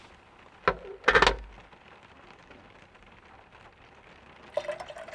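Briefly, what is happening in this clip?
Camp coffee being made: a few sharp knocks as an aluminium kettle and stove are handled, hot water poured from the kettle into an insulated steel mug.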